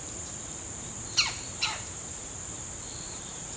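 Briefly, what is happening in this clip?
A steady high-pitched chorus of crickets. It is broken by a few short knocks and rustles.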